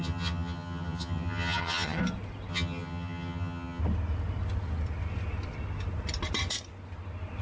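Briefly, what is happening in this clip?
Pliers working a hose clamp on an old transmission cooler hose, metal clicking and scraping in scattered short bursts over a steady low hum.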